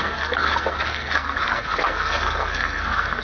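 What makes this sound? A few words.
sea waves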